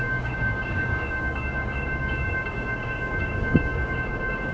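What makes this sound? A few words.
crossing bell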